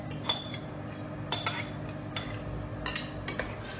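A metal spoon clinking and scraping against a stainless-steel pot as dried fish is tipped in and stirred: a scattered series of sharp clinks, some with a short metallic ring, over a steady low hum.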